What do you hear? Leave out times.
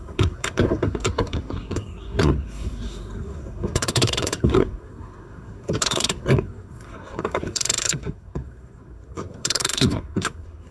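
Hands handling a plastic dashboard gauge pod and an antenna cable: scattered clicks, taps and rustles of plastic and cable.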